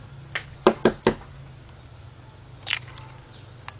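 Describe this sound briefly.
Eggs cracked on the rim of a stainless-steel bowl and broken open over minced pork.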